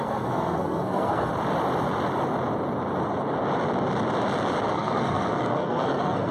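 Steady rush of wind buffeting the microphone on a moving motorcycle, with engine and road noise mixed underneath.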